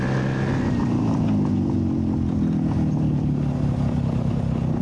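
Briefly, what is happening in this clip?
Vintage Czechoslovak two-stroke motorcycles under way on the road.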